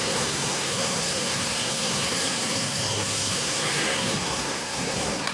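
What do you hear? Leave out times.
Parkside PBSA 12 D3 12 V cordless drill running steadily as a twist bit bores into a wooden board.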